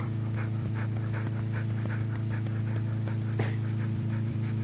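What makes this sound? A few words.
dog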